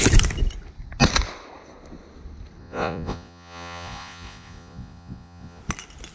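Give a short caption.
Dry reeds rustling.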